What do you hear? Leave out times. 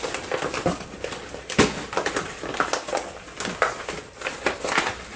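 Crumpled newspaper packing rustling and crinkling as hands pull it and a wrapped bag out of a cardboard shipping box, with scattered sharp crackles throughout.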